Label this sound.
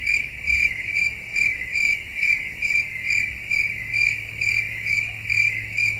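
cricket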